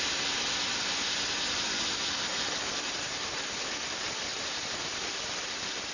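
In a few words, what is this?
vibratory feeder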